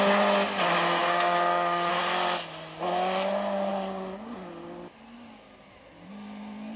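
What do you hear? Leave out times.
Three rally cars pass one after another at full throttle on a gravel special stage, each engine revving high and climbing in pitch, with gear changes that drop the pitch in steps, over the noise of tyres on gravel.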